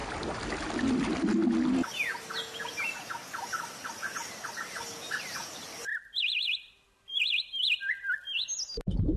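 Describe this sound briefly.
Separate animal-sound clips cut one after another.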